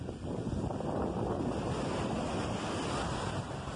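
Small sea waves breaking and washing foaming up the sand close by, with wind on the microphone.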